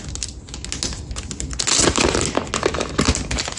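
Clear plastic sleeve crinkling and rustling as a cardboard pack is worked out of it by hand, with many small crackles and one louder rustle about halfway through.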